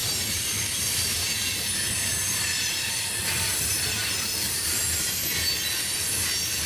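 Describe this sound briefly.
Railroad cars rolling past, their steel wheels squealing against the rails with a steady high hiss and short high-pitched squeals coming and going.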